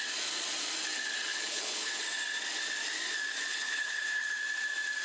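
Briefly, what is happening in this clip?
Shopsmith 11-inch bandsaw cutting a curved pattern through a wooden block, with a dust collector running alongside: a steady high whine over the hiss of the blade in the wood.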